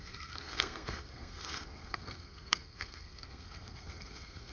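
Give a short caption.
Fishing pliers clicking and scraping on a metal spinner lure as it is worked out of a steelhead's mouth, with faint rustling; a handful of small sharp clicks.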